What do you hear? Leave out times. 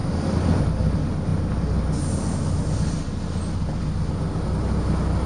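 Volvo B7RLE single-deck bus heard from inside the saloon while on the move: the six-cylinder diesel engine drones low and steadily under road noise.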